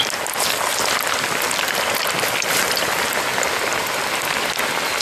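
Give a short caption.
Breaded bitterballen deep-frying in hot oil in a cast iron pot: a steady sizzle with many small sharp pops and crackles.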